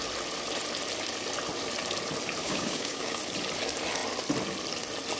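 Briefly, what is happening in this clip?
Thick curry simmering and bubbling in a pressure-cooker pot as a wooden spoon stirs it, with a few soft knocks of the spoon against the pot.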